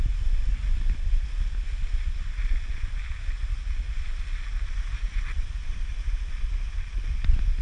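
Skis sliding and scraping on groomed snow during a downhill run, under a steady low rumble of wind on the microphone, with a few sharp clicks near the end.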